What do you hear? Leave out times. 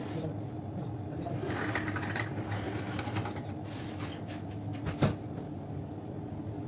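A steady machine hum of bakery equipment.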